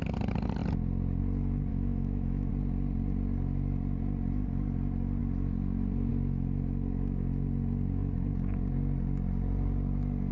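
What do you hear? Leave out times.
Suzuki GSX-S750's inline-four engine with an SC-Project aftermarket silencer, picked up by a helmet microphone.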